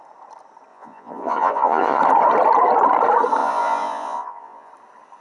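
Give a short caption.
Scuba diver breathing through a regulator underwater.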